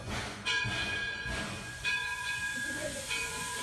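Steam locomotive's bell ringing as the train gets under way: three strokes about a second and a half apart, each ringing on and fading, over a steady hiss of steam.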